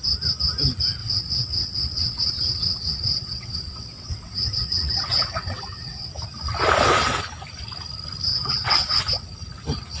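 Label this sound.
insect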